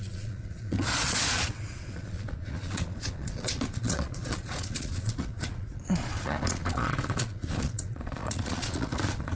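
A large cardboard shipping box being opened: a loud rip of packing tape about a second in, then scraping, taps and rustling as the cardboard is handled.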